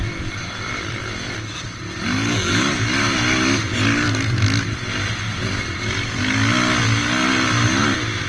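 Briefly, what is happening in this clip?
Race quad's engine revving up and dropping back again and again as it is ridden hard, heard from on board the machine.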